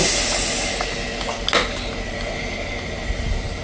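A faint hiss fades out, then one sharp plastic click a little under two seconds in: the steam iron's water-filler flap snapping shut.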